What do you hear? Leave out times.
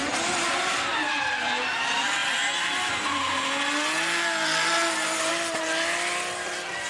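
Two drift cars, a Nissan R33 Skyline and an RB25 straight-six Nissan S13, revving hard in a tandem drift. Their engine notes rise and fall over continuous tyre squeal.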